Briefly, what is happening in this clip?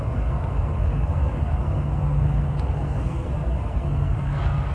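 A steady low rumble of background noise.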